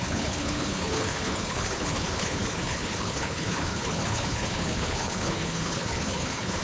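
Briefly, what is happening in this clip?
Steady rush of water over the rocks of a shallow forest stream and nearby waterfall, an even noise that holds at one level throughout.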